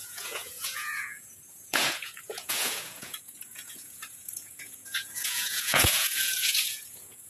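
Irregular sharp knocks and cracks from cutting work up in a coconut palm. The loudest is a heavy, deep thud about five and a half seconds in.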